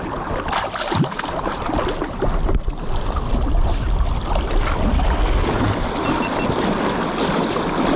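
Rushing and splashing water as an angler wades ashore through the shallows with a hooked pink salmon.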